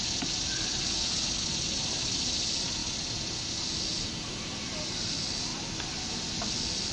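Cicadas buzzing in the summer trees: a steady high buzz that drops away and comes back a few times.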